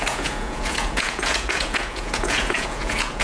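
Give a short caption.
Tarot cards being shuffled by hand: a rapid, uneven run of light papery clicks as cards slide and slap against the deck.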